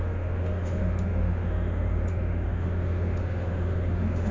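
Steady low hum with a few evenly spaced higher layers, unchanging throughout.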